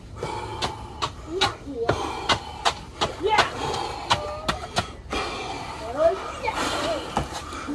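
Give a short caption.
High-pitched voices chattering and calling in the background with no clear words, mixed with scattered short knocks and clatters.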